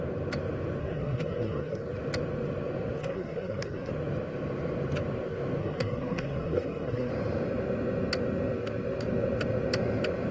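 Corvette windshield wiper motor ticking irregularly, about once a second, over a steady hum as it gets power but does not drive the wipers: the owner thinks the wiper motor is junk.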